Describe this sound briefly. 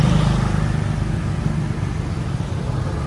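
Road vehicles passing.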